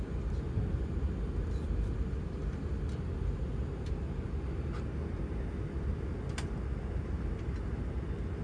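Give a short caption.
Steady low rumble inside an Airbus A319-100 cabin, from the engines and airflow, with a few faint clicks.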